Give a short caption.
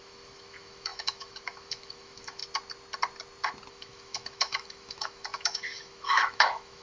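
Typing on a computer keyboard: irregular key clicks throughout.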